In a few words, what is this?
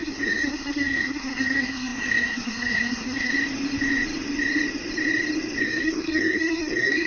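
cricket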